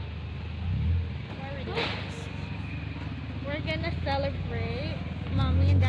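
A woman talking over the steady low hum of an idling vehicle engine.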